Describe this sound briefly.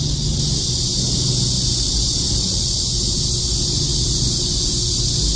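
Insects buzzing and chirring among grass and shrubs.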